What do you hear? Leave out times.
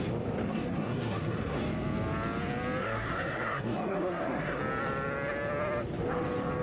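Several classic racing motorcycles running at once, their engines revved up and down over one another.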